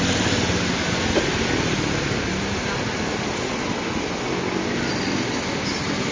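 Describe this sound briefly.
Street traffic noise.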